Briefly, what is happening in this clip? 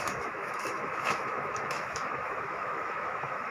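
Scissors snipping and a plastic courier mailer crinkling as it is cut open and a seed packet is drawn out.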